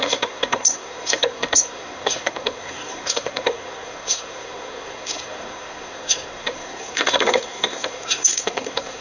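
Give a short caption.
Metal link bracelet and case of a Weide LED sport watch rattling and clicking as it is turned in the hand, with sharp clicks from its side push-buttons being pressed.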